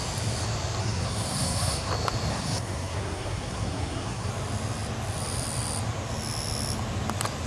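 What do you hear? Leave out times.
Insects chirping in short high-pitched bursts, repeated irregularly over a steady thin high whine, with a low rumble beneath and an occasional faint click.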